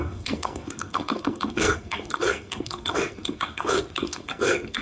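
Close-miked ASMR hand and mouth sounds: a fast, irregular run of sharp wet clicks and pops, with short swishy bursts about every second.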